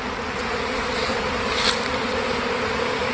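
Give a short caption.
Steady hum of a honey bee swarm in flight around the hives. It is a colony making a practice swarm, a sign that it is getting ready to swarm for real.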